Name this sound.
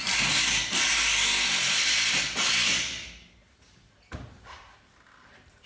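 cordless drill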